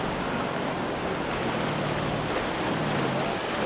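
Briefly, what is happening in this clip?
Surf and breaking wave wash with wind buffeting the microphone, over the steady drone of a MasterCraft wake boat's inboard engine.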